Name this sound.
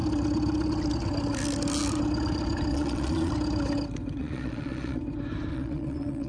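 boat motor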